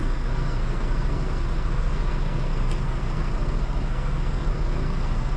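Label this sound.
vehicle engine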